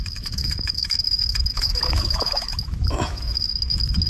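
Steady high-pitched drone of insects. A low rumble and scattered faint clicks sit underneath it.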